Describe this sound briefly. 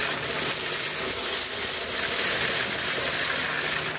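Pressure-washer-driven venturi pump jetting water and pea gravel out of a pipe against a mesh screen: a loud, steady rushing hiss with the gravel pattering on the mesh, over the pressure washer's running hum.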